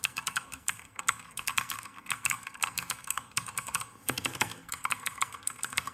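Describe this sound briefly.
Fast typing on a 60% mechanical keyboard with Outemu blue clicky switches: a rapid, continuous clatter of key clicks.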